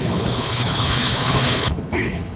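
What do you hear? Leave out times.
Cutting torch hissing steadily as it cuts a round hole through steel tubing.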